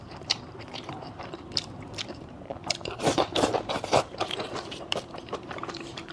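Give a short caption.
A person chewing and crunching food, close-miked, with many small sharp clicks and smacks of the mouth.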